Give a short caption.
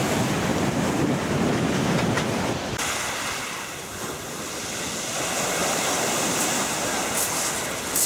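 Wind rumbling on the microphone over sea surf.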